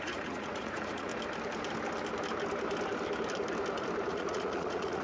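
UTB 1010 DT 4x4 tractor's diesel engine running steadily, growing a little louder about halfway through.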